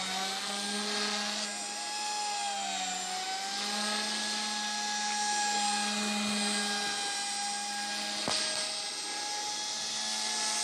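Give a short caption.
Align T-Rex 150 micro electric RC helicopter flying aerobatics: a steady whine from its motor and rotor blades that wavers up and down in pitch as it manoeuvres, with a few brief louder surges.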